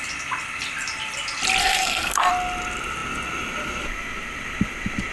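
Water poured from a small clay bowl into a cast-iron pan, a splashing rush of about a second that ends in a sharp clink with a short ringing tone. A few small knocks follow near the end.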